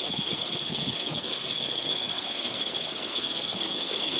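Coal-fired live-steam garden locomotive in steam, giving a steady high hiss, with a few faint knocks as lumps of coal are handled in the coal box.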